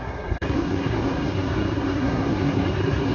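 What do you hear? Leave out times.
Potain Evy 30-23 self-erecting tower crane's three-phase electric drives running steadily as the crane unfolds its mast and jib.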